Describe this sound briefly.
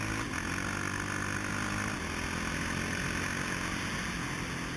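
Quad bike (ATV) engine running under way on a dirt road, its pitch rising and falling with the throttle, over a steady rushing noise of wind on the camera.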